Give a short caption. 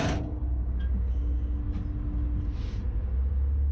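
A fishing boat's diesel engine rumbling steadily.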